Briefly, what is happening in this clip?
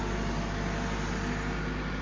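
Diesel engine of a CAT IT14G wheel loader running steadily at idle, with an even, unchanging pitch.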